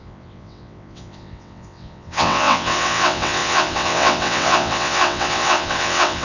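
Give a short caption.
Toyota 3A four-cylinder engine cranked over by the starter without firing, during a compression test.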